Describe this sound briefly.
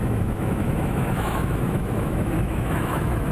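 Steady engine and road noise heard inside the cabin of a 1997 Geo Metro driving on a wet road.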